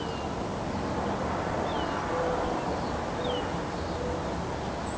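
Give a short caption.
Gambel's quail chicks peeping faintly.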